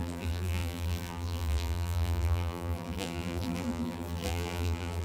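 Water poured from a plastic bowl over hair, splashing and dripping into a salon wash basin with scattered small splashes.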